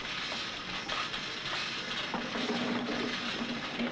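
Building-site background noise: a steady rushing hiss with scattered small clicks, joined a little past halfway by a low steady hum.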